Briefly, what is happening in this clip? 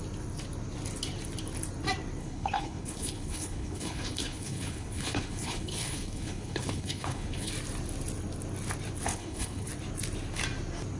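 Cooked rice being scooped and mixed with seasoned wakame seaweed in a glass bowl: quiet moist sounds of the rice being worked, with a few short clicks and taps of the spatula and rice paddle against the bowl, over a faint steady low hum.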